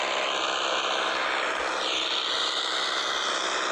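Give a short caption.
Radio-controlled toy tractor's small electric motor and gearbox whirring steadily as it pulls a loaded trailer, its note shifting and dipping a few times.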